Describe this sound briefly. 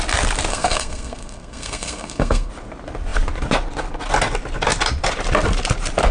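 Plastic wrap crinkling and tearing as it is slit with a utility knife and pulled off a cardboard trading-card box, with sharp scrapes and taps of cardboard as the box is handled and its lid opened.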